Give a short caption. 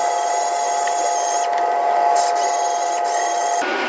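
A steady low rumble of air from a paint booth's extraction.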